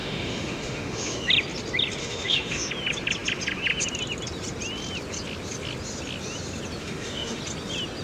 Bikuskis, Lithuania, at the pond
soundscape at the pond